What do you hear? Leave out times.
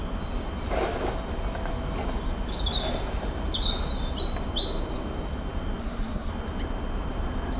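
A bird's high chirps.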